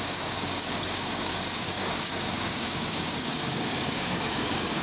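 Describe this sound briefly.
Krushi Darshan threshing machine running steadily while threshing dry kabuli chickpea plants: a dense, continuous hiss and rattle of stalks, pods and grain through the drum over a steady low machine hum.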